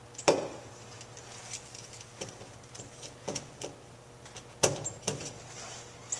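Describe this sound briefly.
Hands working a plastic EVAP vent solenoid and its rubber heater hose into place on a truck's frame: a string of light clicks, knocks and rubbing.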